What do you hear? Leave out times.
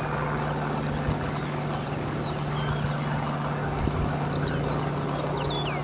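Outdoor ambience dominated by a steady insect chorus, a rapid high pulsing chirp over a thin high steady buzz, with a low steady hum underneath.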